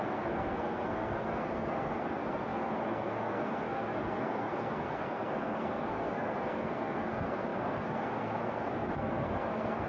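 A JR East E231-series electric train running as it pulls away along the track, a steady rumbling noise.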